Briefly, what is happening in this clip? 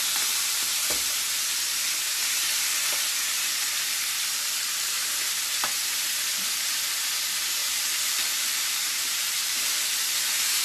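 Chicken pieces sizzling as they brown in a skillet, a steady frying hiss with a few light clicks.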